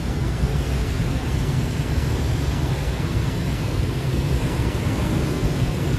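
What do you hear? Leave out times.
Steady low rumble of road traffic.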